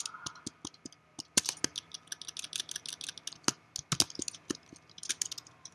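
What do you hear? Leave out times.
Typing on a computer keyboard.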